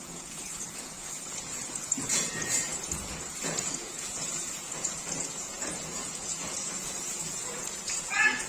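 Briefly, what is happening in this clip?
Masala-marinated chicken pieces sizzling in hot oil in a kadai as they are added and fry.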